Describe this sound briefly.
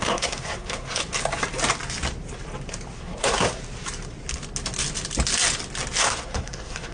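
Crinkling and tearing of the wrapping and cardboard as a sealed trading-card box is opened by hand, in uneven rips with several sharp tears.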